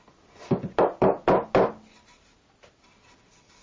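A rough-sawn 27 mm fir board knocking against a wooden workbench as it is handled: about five sharp knocks in quick succession over a little more than a second, then only faint rustling.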